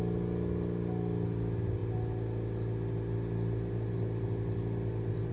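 11th-generation Honda Civic Si's 1.5-litre turbocharged four-cylinder idling steadily through its stock (OEM) exhaust. The sound cuts off suddenly near the end.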